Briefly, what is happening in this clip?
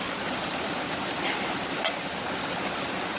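Shallow stream running over rocks, a steady rushing noise.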